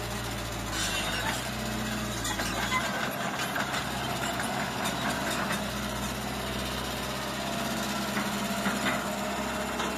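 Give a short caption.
Hitachi EX120 excavator's diesel engine running steadily under hydraulic load as the long-arm boom works.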